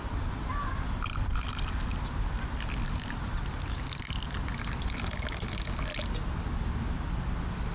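Water poured from a metal camping pot onto coffee grounds in a stainless steel mesh pour-over filter, trickling and dripping into the mug below, mostly from about a second in until past the middle. A steady low rumble runs underneath.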